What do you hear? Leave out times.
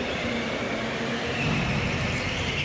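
Go-karts running laps on an indoor concrete track: a steady rush of kart noise.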